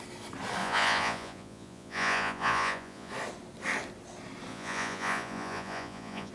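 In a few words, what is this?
breathing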